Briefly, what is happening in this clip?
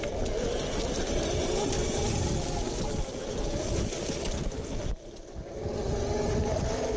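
OSET 24.0 electric trials bike riding a rough forest dirt track: tyre and drivetrain noise with frequent rattles and knocks over a wavering whine.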